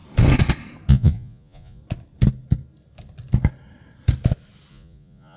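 Computer keyboard typing: short irregular bursts of keystrokes with pauses between them, as numbers are keyed in.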